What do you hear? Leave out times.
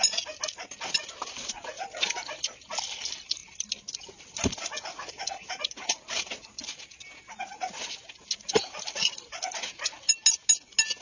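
Metal spoon clinking and scraping against a ceramic bowl, with chewing and eating mouth sounds, in many quick irregular clicks.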